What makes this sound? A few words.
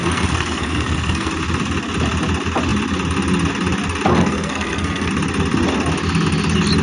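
tractor engine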